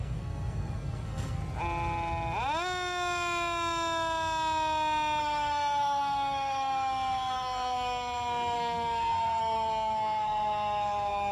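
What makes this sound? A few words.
siren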